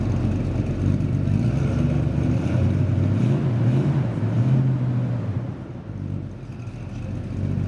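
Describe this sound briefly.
Engine of a custom Ford Mustang station wagon idling with a steady low rumble.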